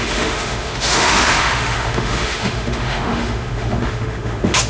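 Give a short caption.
Soapy sponges squeezed by hand in thick dish-soap foam.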